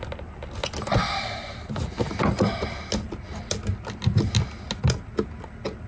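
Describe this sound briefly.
Flat-blade screwdriver tightening worm-drive hose clamps on braided plastic hose at a plastic T-piece: an irregular scatter of small clicks and ticks as the blade works the clamp screw.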